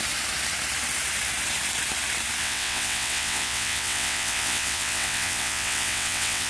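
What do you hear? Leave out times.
Water pouring in a steady sheet from a backyard waterfall spillway and splashing into a shallow stone-edged basin, a constant rushing hiss with a low rumble underneath.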